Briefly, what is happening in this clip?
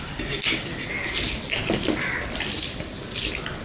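Close-up eating sounds of a person chewing rice and curry eaten by hand: irregular chewing with many short clicks and smacks of the mouth.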